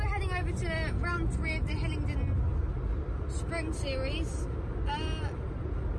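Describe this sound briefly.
Steady low rumble of a car's road and engine noise heard inside the cabin, under a voice talking.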